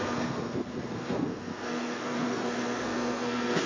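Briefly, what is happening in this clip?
Baltimore Metro Subway train of Budd-built stainless-steel cars pulling into the station.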